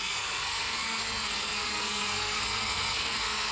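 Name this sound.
drone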